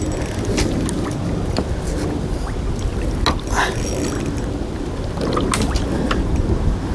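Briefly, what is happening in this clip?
Kayak on the water with a steady low rumble and a handful of sharp knocks and clicks from the hull and gear as a hooked fish is fought from it.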